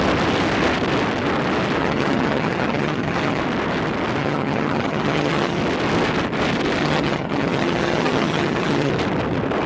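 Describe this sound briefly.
Strong wind buffeting the microphone, a loud steady rush, over breaking ocean surf.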